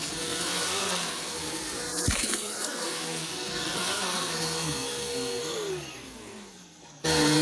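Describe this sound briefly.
Vacuum cleaner running over a shag rug.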